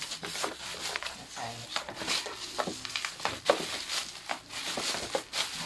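Bubble wrap and taped plastic packaging crinkling and rustling as a parcel is unwrapped by hand, with many sharp crackles.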